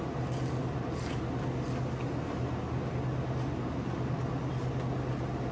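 Steady low machine hum over an even rushing noise, with a few faint clicks about a half and one seconds in.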